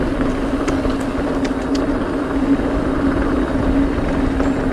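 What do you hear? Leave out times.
Mountain bike rolling fast down a dirt fire road.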